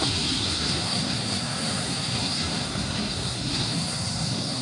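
Small electric quadcopter's motors and propellers whining steadily at a high pitch as it hovers low over the ground.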